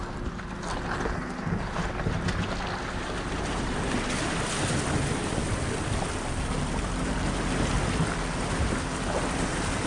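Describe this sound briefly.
A four-wheel-drive vehicle driving through a creek crossing: rushing, splashing water over the engine's steady note.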